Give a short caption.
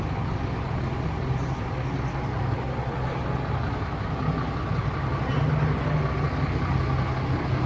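Bus engine idling steadily at a bus bay, a low even hum.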